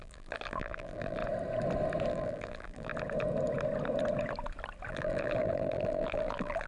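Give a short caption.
Water sloshing and splashing against a waterproof camera housing at the surface, full of sharp clicks.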